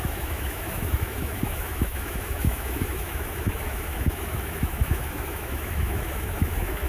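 Small woodland stream running over stones, a steady rush of water with frequent short gurgles and plops.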